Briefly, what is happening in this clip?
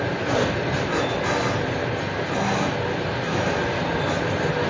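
Running noise of a passenger train heard from inside a carriage: a steady rumble of wheels on rail while a container freight train passes on the next track.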